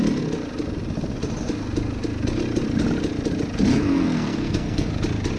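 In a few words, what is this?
dirt bike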